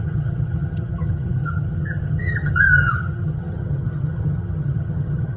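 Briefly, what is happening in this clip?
Rottweiler puppy whimpering.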